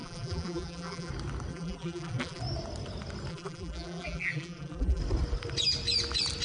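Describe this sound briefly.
Rose-ringed parakeets calling: a few short single calls.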